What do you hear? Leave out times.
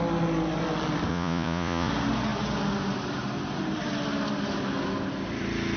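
A field of GT race cars accelerating away at a race start, their engines rising in pitch as they pass.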